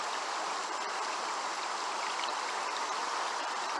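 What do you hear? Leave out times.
Shallow creek water flowing and rippling over stones: a steady, even rush of water.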